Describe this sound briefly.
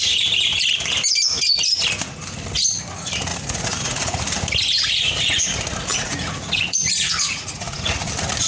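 A flock of budgerigars chirping and chattering continuously in high, busy warbles, with a few brief sharp knocks among them.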